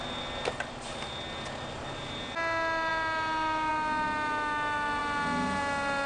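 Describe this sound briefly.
Fire engine siren wailing, a single tone sliding slowly down in pitch.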